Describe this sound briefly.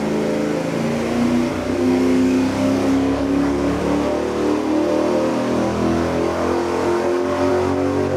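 Carbureted V8 on an engine dyno making a wide-open-throttle pull, its note climbing steadily from about 3,000 to 6,000 rpm. It is breathing through a race double-pumper carburetor topped with an air filter.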